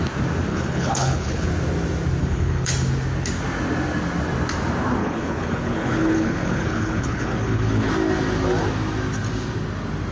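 A rifle being handled, giving a handful of sharp clicks, the loudest about two and a half seconds in, over low murmuring voices and a steady hum.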